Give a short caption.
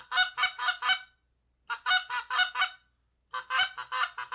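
A handheld goose call blown by a person, giving short honks and clucks in quick runs of several notes, with brief pauses between the runs.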